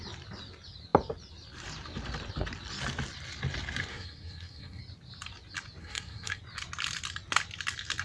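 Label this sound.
plastic bag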